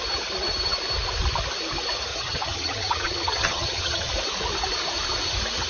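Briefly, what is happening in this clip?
Shallow rocky creek trickling steadily over stones.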